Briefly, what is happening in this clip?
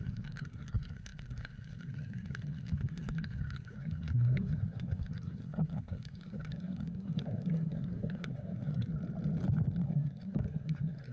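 Water moving around a submerged microphone, heard muffled: a steady low rumble with irregular knocks and gurgling swells.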